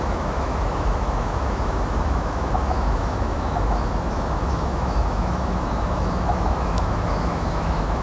Friedhof Grunewald, Bornstedter Straße, Berlin, Germany - Grunewald cemetery - blackbird and watering can
Sunday midday atmosphere. Fine sunny weather. A blackbird sings and a man looking after the graves fills a plastic watering can. Trains pass.
15 June